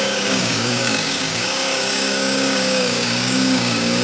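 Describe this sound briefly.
Cordless DeWalt hammer drill in drill mode boring a 1-1/8-inch spade bit into a wooden post, its motor running under heavy load with a wavering pitch.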